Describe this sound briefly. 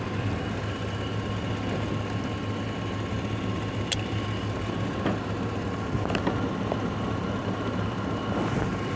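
Vehicle engine idling steadily, with a constant high whine over the low hum and a few sharp clicks and knocks scattered through.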